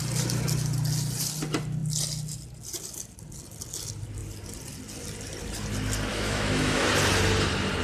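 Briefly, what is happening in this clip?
Thin clear plastic bag crinkling and rustling as lettuce leaves are handled and pulled out.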